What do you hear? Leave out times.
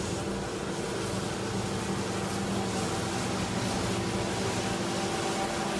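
Deutz Agrotron 7250 tractor's diesel engine running steadily under load while it drives a Dion forage harvester chopping standing maize.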